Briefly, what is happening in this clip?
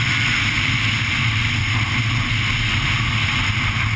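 Honda Civic Type R rally car's four-cylinder engine running hard at speed on a gravel road, heard from inside the cabin, with steady tyre and gravel noise underneath.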